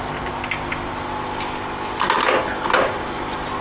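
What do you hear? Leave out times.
Metal clunks and clicks from the hand-shifted speed-selector levers and gears of an old turret lathe's gearbox, with the machine not running.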